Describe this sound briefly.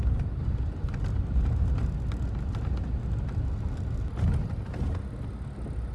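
A car driving along a road: a steady low rumble of road and engine noise.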